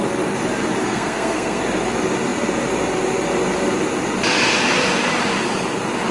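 Small handheld gas blowtorch burning with a steady hiss. About halfway through, the hiss turns brighter and sharper and stays that way.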